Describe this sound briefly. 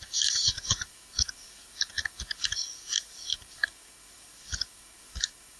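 Computer keyboard being typed on: irregular key clicks as a short line of text is entered.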